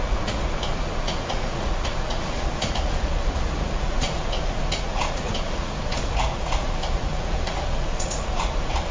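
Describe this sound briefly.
Computer mouse clicking irregularly, dozens of short clicks, some in quick runs, over a steady low hum.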